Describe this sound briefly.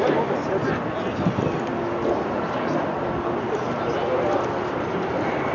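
Voices of players and onlookers calling out across a soccer field during play.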